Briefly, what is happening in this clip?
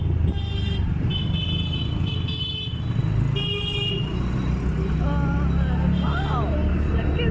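Riding a two-wheeler through city traffic: a steady low rumble of engine and wind, with about six short vehicle horn toots along the way.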